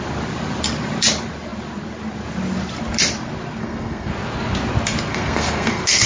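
A few short, sharp snips and clicks of a small hand cutting tool working electrical wire: two close together about half a second in, one about three seconds in, and a quick group near the end.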